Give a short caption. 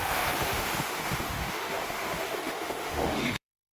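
Wind buffeting a phone microphone over surf breaking on the beach.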